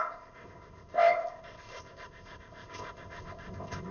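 Rottweiler panting rapidly with its mouth open, with two short, high dog barks about a second apart near the start.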